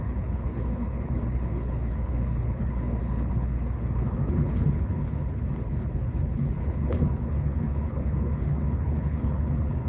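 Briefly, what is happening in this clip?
Car cabin noise at highway speed: a steady low rumble of tyres and engine.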